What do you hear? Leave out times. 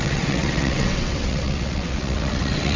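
Steady low rumble of a small car driving along city roads.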